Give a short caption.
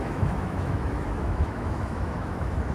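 Steady rumble of city street traffic on a busy avenue, with a few short low thumps.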